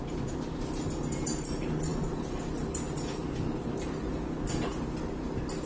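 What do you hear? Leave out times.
Fork clinking and scraping against a plate while eating.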